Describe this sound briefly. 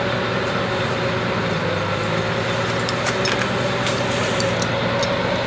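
Heavy diesel engine of a P&H crawler crane running steadily at idle.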